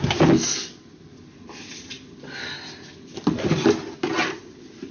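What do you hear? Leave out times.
A cardboard gift box being handled: short knocks and scrapes of the box and its lid, with paper rustling, in two clusters separated by a quieter stretch.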